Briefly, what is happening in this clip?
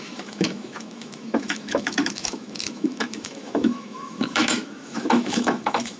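Scattered small metallic clicks and taps of a screwdriver and an overlock presser foot being fitted to a sewing machine's presser bar, the side screw being tightened.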